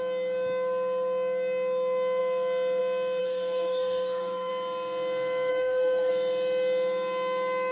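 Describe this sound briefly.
Federal Signal Thunderbolt 1000 rotating outdoor warning siren sounding a steady single-pitch tone during a test, its loudness swelling and fading as the horn turns.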